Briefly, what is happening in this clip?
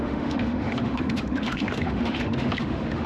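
Water splashing and sloshing in a plastic bucket as hands grab a speckled trout in it.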